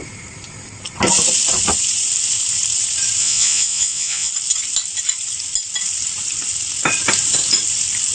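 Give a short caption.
Hot oil sizzling in a non-stick frying pan as pieces of salmon are fried and lifted out with tongs, with many small clicks and taps of the tongs against the pan.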